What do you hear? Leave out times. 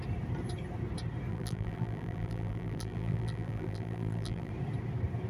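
Steady low engine and road rumble inside a semi-truck cab cruising on a motorway.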